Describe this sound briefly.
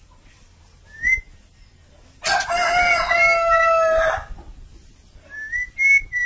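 Caged Asian pied starling (jalak suren) singing: short whistled notes and warbling phrases.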